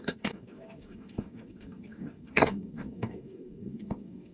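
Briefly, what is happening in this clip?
Close-miked eating: cold bibim-myeon noodles slurped and chewed, with several short sharp mouth clicks and smacks.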